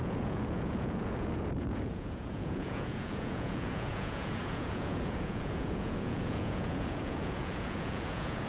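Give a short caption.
Freefall wind rushing and buffeting over a skydiver's camera microphone.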